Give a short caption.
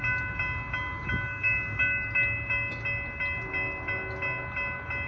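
Railroad crossing bell ringing rapidly and steadily as a Brightline passenger train approaches the crossing.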